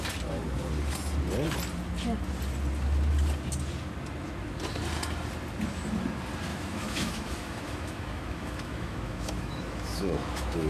Prinzenallee, Soldiner Kiez, Wedding, Berlin, Deutschland - Prinzenallee 38, Berlin - Inside the corner shop
Prinzenallee 38, Kundin im Zigarettenladen.